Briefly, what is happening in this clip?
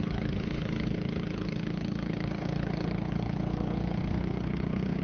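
Small motorcycle engine running steadily, heard from the rider's seat.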